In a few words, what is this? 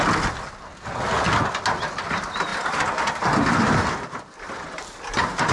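debris rustling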